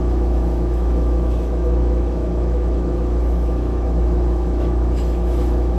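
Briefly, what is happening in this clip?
A steady machine hum runs throughout.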